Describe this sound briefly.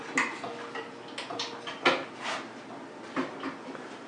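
Repeated metal clanks, knocks and scrapes as the iron doors of a wood-fired brick oven are swung open and a clamp work lamp is clipped into the oven mouth.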